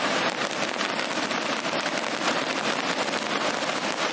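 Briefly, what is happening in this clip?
Aerial fireworks display going off in a dense, unbroken barrage of bangs and crackle.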